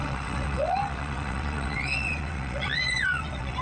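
Tour boat's engine running steadily with a low, even drone. A few brief voices call out over it.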